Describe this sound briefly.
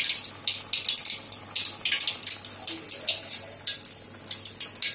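A paniyaram (moong dal and palm-jaggery batter) deep-frying in hot oil in a kadai: a steady sizzle with dense crackling pops.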